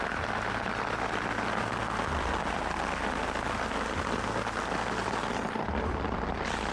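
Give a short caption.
Rain falling steadily on a tarp stretched over a hammock, heard from underneath it: a dense, even hiss of drops from a sudden shower.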